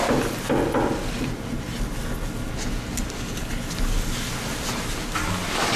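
A few light knocks and clatter, then low rumbling handling noise from a camera held in one hand.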